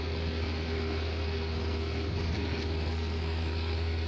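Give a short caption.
Steady engine and road drone heard inside a minibus cabin while it cruises at an even speed, a strong low hum with no change throughout.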